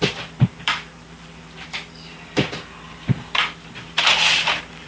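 Wooden spoon stirring thick hot-process soap paste in a pot: a scattering of short knocks and clicks against the pot, then a longer scrape about four seconds in.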